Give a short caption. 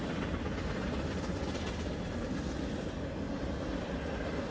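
Freight train cars, covered hoppers and tank cars, rolling past: a steady rumble of steel wheels on the rails.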